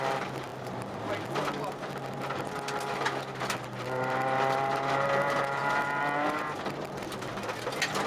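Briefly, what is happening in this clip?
Volkswagen Jetta Mk2 rally car's engine heard from inside the cabin, running hard on a gravel stage.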